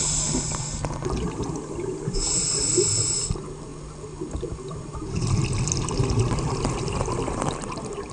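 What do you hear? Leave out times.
Scuba diver breathing through a regulator.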